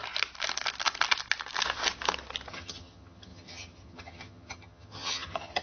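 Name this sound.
booster pack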